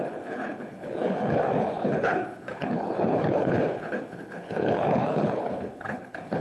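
Skateboard wheels rolling on the curved wall of a full-pipe ramp, the rumble swelling and fading with each pass back and forth, with a few light knocks.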